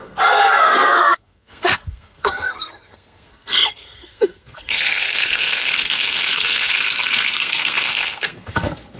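Loud laughter, cut off abruptly, then a few short vocal sounds. A steady hiss follows for about three and a half seconds and stops suddenly, and near the end come a couple of low thumps.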